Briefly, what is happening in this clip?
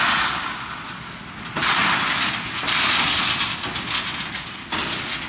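Train running.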